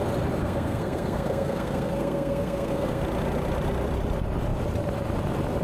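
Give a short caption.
Go-kart engine running at speed through a lap, heard from the driver's seat: a steady, slightly wavering engine note over a dense rush of noise.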